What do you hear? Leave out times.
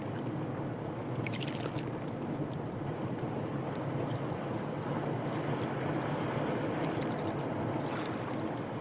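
Sea water washing and trickling among shoreline rocks in a steady low wash, with a few short hissy splashes.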